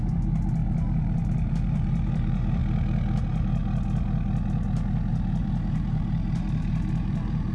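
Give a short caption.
Ford F-250 Super Duty's 6.7-litre Power Stroke V8 turbo-diesel idling steadily.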